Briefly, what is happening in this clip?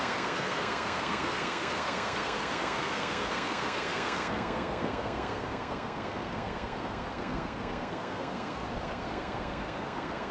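Small high-mountain stream's water rushing in a loud, steady wash.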